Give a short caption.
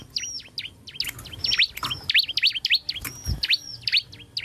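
Bar-winged prinia (ciblek) singing in runs of rapid, high, sharp chirping notes, the runs following one another with short gaps.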